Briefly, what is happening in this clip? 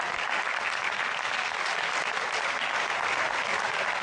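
Audience applauding.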